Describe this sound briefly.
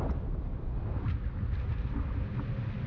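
Wind rushing over an action camera's microphone in paragliding flight: a loud, steady low rumble, with a few brief knocks.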